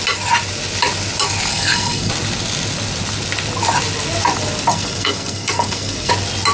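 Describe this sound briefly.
A metal spoon scraping and knocking against a nonstick frying pan as boiled potato cubes are stirred through hot oil, with irregular clicks, often several close together. Under them the oil sizzles lightly.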